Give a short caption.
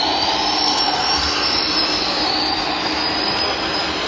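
Hydraulic pump of a radio-controlled model Komatsu PC490LC excavator whining as it digs. Its high pitch rises and falls slowly as the boom and bucket take load, over a steady hum and the constant din of a busy hall.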